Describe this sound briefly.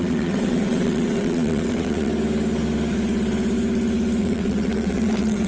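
A 1965 Honda CL77's 305 cc air-cooled parallel-twin engine idling steadily.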